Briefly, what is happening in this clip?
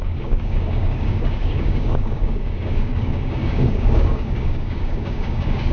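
Steady low rumble of a car driving on city streets.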